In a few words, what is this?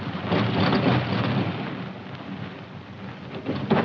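car engine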